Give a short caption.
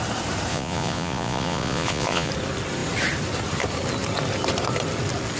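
Metal spatula clicking and scraping against an aluminium pot as a thick curry is stirred, over a steady hiss.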